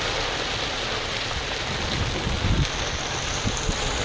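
Steady hiss of heavy rain falling, with gusts of wind buffeting the microphone.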